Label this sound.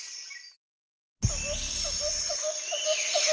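bird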